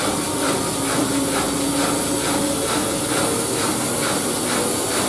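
Siemens Siwamat IQ 716 front-loading washing machine running. A steady motor hum sits under a hiss, with a swish that repeats about twice a second as the drum turns.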